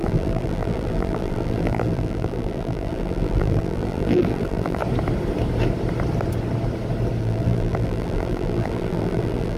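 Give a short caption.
Car cabin noise while driving on a wet, snowy highway: a steady hum of engine and tyres, with a few brief sharp knocks.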